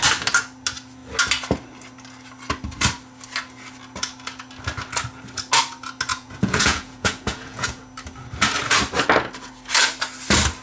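A small screwdriver prying at the snap-fit tabs of a 3Com ADSL modem's metal-and-plastic case, giving irregular clicks, scrapes and snaps. They come thicker and louder near the end as the case comes apart.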